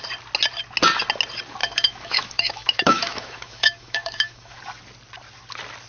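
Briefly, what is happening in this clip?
Metal utensils clinking and tapping against metal and ceramic dishes.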